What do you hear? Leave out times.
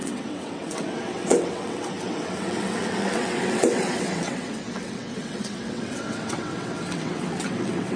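Road traffic going by: vehicles swell and fade one after another, with a few sharp clicks.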